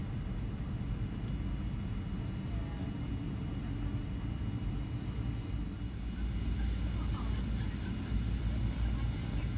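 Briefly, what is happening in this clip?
Steady low rumble of an airliner's cabin during final approach.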